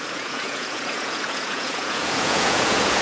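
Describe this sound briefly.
A river rushing over rocks.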